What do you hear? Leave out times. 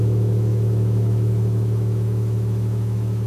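A gong ringing on with a deep steady hum and wavering overtones above it, slowly fading, with no new strike.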